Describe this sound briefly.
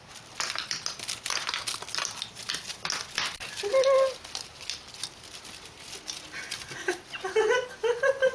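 Rapid, irregular clicking and tapping as a hand puppet and a kitten scuffle on a wooden floor.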